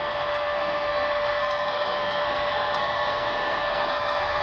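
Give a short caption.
HO-scale model diesel locomotives running a freight train past, their electric motors and gears giving a steady whine over the rolling of wheels on the rails.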